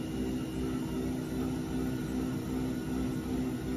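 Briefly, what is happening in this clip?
Haas VF-0E milling machine's spindle and its vector-drive motor running at about 3,800 RPM: a steady hum with a rhythmic wah-wah pulsing underneath, the sound of the spindle speed hunting up and down. The owner suspected bad bearings but thinks not.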